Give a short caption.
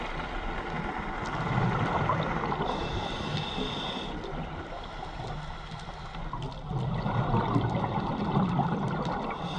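A scuba diver breathing through a regulator underwater, four slow breaths. Each inhale is a short hiss, and each exhale is a longer, louder rush and gurgle of bubbles.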